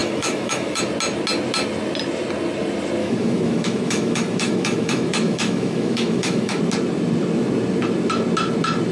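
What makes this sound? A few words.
hammer on anvil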